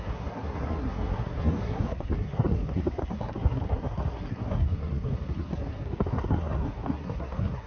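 Wind buffeting the microphone: a gusty low rumble that grows rougher and more irregular about two and a half seconds in.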